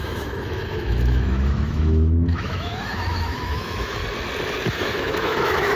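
Brushless electric motor of an RC monster truck whining, rising in pitch as it speeds up and falling away again near the end, with a brief break near the middle.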